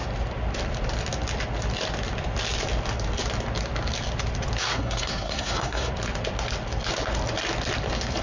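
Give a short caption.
Trading-card pack wrappers being torn open and crinkled as cards are handled.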